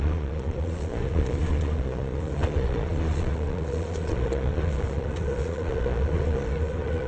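Steady low rumble and drone of a river tour boat's engine under way, with a constant hum over the deep rumble.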